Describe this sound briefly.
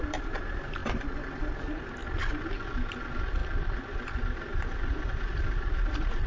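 A steady machine hum, a low rumble with a faint high whine above it, runs under scattered sharp clicks and taps of a fork against a plate while someone eats.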